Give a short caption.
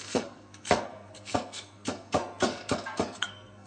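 Large chef's knife slicing onions on a plastic cutting board.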